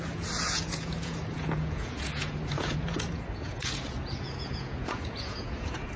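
Split firewood being stacked by hand onto a woodpile: three sharp wooden knocks about a second apart as pieces are set down against the stack, over a faint steady low hum.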